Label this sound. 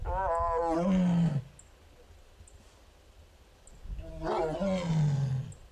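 tiger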